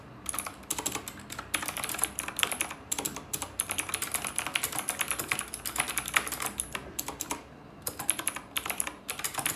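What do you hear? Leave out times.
Continuous fast typing on a Knewkey Rymek typewriter-style mechanical keyboard.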